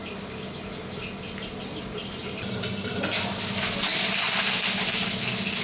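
Fish frying in a pan on a gas stove: a steady sizzle that swells into a loud hiss about three to four seconds in as the lid is lifted off, with a steady low hum underneath.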